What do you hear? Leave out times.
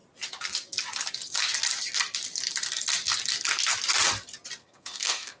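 Foil wrapper of a 2022 Topps Chrome Update card pack being torn open and crinkled by hand.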